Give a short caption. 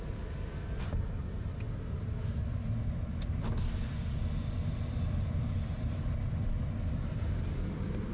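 Steady low rumble inside a pickup cab.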